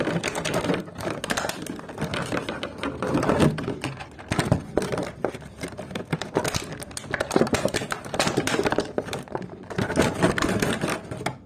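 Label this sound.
plastic packaging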